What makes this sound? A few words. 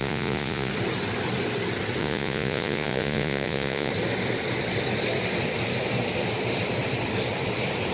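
stream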